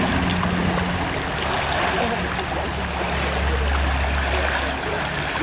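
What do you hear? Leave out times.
Steady rushing noise of lake water lapping at the shore, with a faint low hum underneath.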